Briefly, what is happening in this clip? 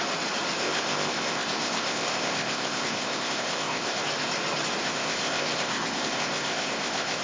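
1928 Rolls-Royce Phantom I's straight-six engine idling steadily on its first test run after 15 years standing.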